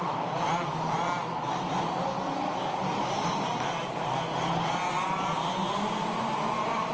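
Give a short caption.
Several HPI Baja 1/5-scale petrol RC buggies racing, their small two-stroke engines buzzing together without a break.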